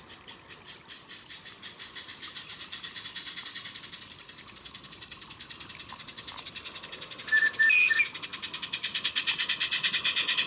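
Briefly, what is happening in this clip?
Live-steam garden-scale model of the narrow-gauge locomotive Owain Glyndŵr approaching with a rapid, even chuff.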